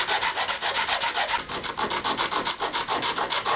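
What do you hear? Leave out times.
Metal hand file rasping back and forth across the ends of clamped bamboo strips in rapid short strokes.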